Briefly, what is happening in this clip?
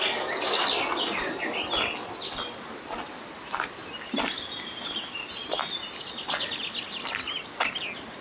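Songbirds singing and trilling over crunching footsteps on gravel.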